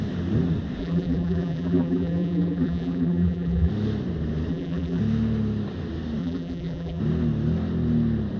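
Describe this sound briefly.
Yamaha jet ski engine running at speed.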